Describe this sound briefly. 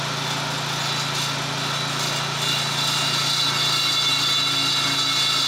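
Bartell walk-behind concrete saw with a Kohler Command PRO petrol engine running steadily while its blade cuts a joint in the new concrete floor: an engine hum under a steady high-pitched blade whine.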